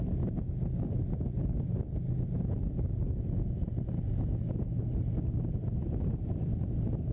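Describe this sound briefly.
Cruiser motorcycle engine running steadily at cruising speed, heard from the bike itself, mixed with wind rushing over the microphone.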